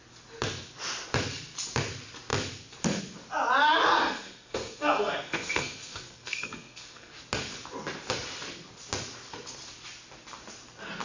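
A small rubber ball is dribbled and bounced on a concrete floor, with sneaker footsteps and knocks echoing in a large, bare garage. A man shouts loudly about three seconds in, and there are a couple of short sneaker squeaks a little later.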